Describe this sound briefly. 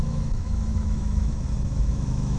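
Aprilia Tuono 660's parallel-twin engine running steadily at low revs while cruising at city speed, with wind noise over the microphone.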